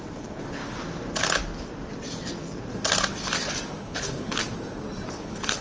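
Camera shutters clicking in an irregular series, a dozen or so sharp clicks, some in quick pairs, over faint room noise.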